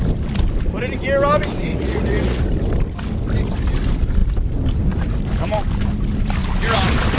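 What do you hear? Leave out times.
Wind buffeting the microphone in a steady low rumble over open water.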